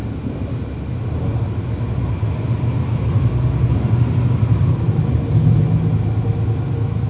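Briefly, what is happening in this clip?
Cummins ISL9 inline-six diesel of a 2012 NABI 40-SFW transit bus, heard from inside the cabin while running.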